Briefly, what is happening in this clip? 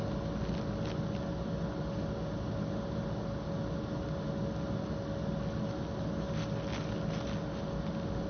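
Cats rustling and crinkling a thin printed sheet as they paw and crawl under it on carpet.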